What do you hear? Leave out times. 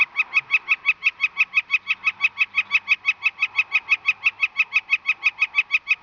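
Northern flicker giving its long call.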